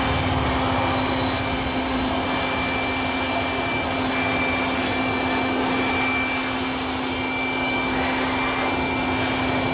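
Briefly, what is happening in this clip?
Handheld electric air blower running steadily, a rush of air with a steady hum and high whine, blowing water off a washed mountain bike.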